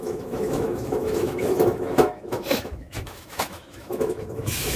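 Water running from a kitchen tap into the sink while lettuce leaves are rinsed. The flow drops away for a couple of seconds in the middle, with a few light knocks, and returns near the end.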